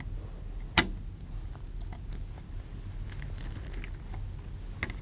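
Small metallic clicks and scrapes of a hand tool tightening the nut of a binding post onto a breadboard's metal base plate: one sharp click about half a second in, then a few fainter clicks.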